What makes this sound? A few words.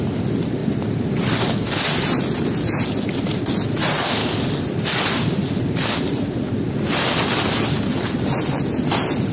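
rustling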